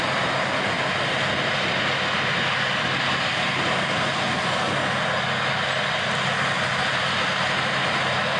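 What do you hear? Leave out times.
A Case IH Steiger 620 Quadtrac's six-cylinder diesel engine pulling steadily under heavy load as it drags a nine-shank in-line ripper through hard, dry ground.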